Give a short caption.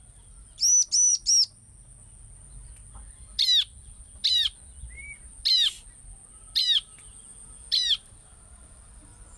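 Bar-winged prinia (ciblek) singing.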